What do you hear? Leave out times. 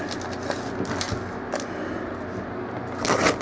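Football trading cards being handled and slid against each other: scattered light clicks and crinkles.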